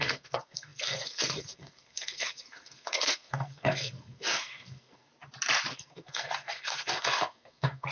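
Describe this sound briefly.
Cardboard hobby box of Upper Deck hockey cards being opened by hand: the lid and box sliding and scraping, and foil packs rustling as they are lifted out.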